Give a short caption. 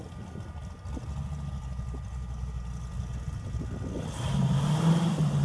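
13Motorsports Ultra4 Pegasus race buggy's engine revving as it drives off, in repeated short throttle blips that rise and fall in pitch.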